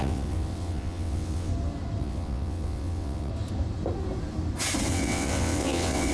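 Toei Asakusa Line 5300-series subway car heard from above its VVVF inverter: a steady low rumble from the running gear, with a sharp knock just after the start. About five seconds in, a hiss sets in, lasts a little under two seconds and stops.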